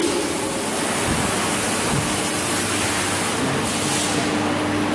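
Automatic band-saw toilet-roll log cutter running after being started: a loud, steady hiss of machine noise, with a steady hum joining in about three and a half seconds in.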